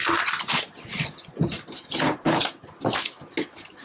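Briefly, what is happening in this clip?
Stiff paper being handled, rustling and crinkling in irregular sharp crackles.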